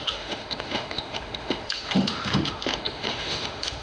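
Close-up chewing and biting of crunchy spicy food in chili oil, with irregular crisp clicks several times a second.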